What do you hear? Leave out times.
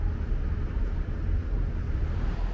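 Passenger train running at speed, heard from inside the carriage: a steady deep rumble with track and running noise.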